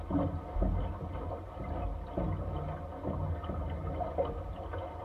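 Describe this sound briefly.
Contact-microphone recording of fence wires vibrating in the wind: a dark, low rumbling drone.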